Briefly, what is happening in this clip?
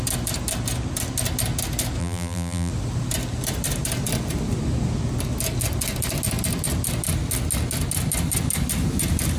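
Rabbit licking the steel sipper tube of a gravity-fed water bottle: a rapid, steady run of small metallic clicks as its tongue works the spout's ball valve, pausing briefly a few times, over a steady low hum.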